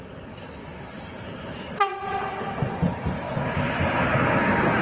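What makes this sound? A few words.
freight train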